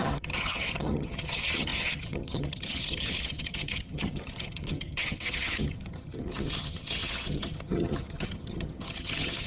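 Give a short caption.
Dried layers of paint crackling and crinkling as they are handled, rolled and peeled off a plastic sheet: an uneven run of rustles and small sharp pops.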